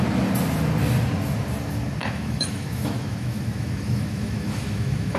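A few sharp metallic clicks as a worn Toyota Avanza inner tie rod (rack end) is worked by hand, its ball joint loose. The two sharpest clicks come close together in the middle, over a steady low hum.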